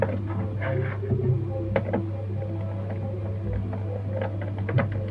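Scattered small clicks and taps of pliers or a spanner turning the mounting nut of a portable speaker's microphone-volume potentiometer, over a steady low hum.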